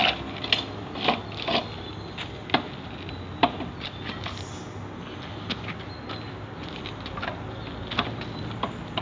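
Scattered light clicks and taps at irregular intervals over a faint steady background hum, from a toddler handling a small plastic toy tricycle on paving stones.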